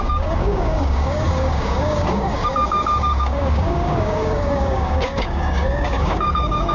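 Propane clamp-truck forklift's engine running with a steady low rumble as it drives, while a warning beeper sounds three short bursts of rapid high beeps: at the start, about two and a half seconds in, and near the end.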